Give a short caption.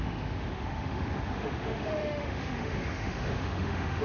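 City road traffic: cars passing on a wide street.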